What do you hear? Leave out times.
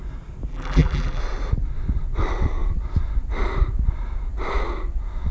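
A man breathing hard and fast, with a quick, even run of breaths, as he climbs a steep mountain trail, out of breath from the exertion.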